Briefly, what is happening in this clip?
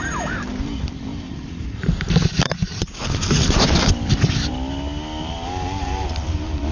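Side-by-side UTV engine running on a sandy trail, its pitch rising and falling with the throttle over a low rumble.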